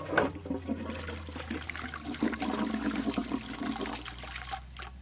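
A 1920s Royal Doulton 'Renim' cast-iron high-level cistern flushing through its bell siphon, water rushing down into the toilet pan and fading out near the end.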